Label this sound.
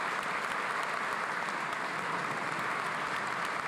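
applause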